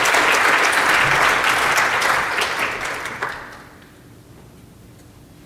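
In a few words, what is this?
applause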